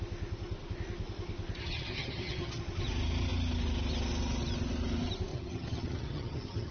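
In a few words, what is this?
engine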